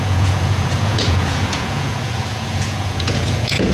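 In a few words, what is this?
knock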